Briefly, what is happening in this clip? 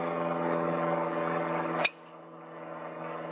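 A driver hitting a golf ball off the tee.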